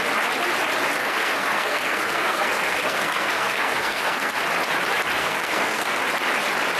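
Sustained applause: a large crowd of people clapping steadily, with no break.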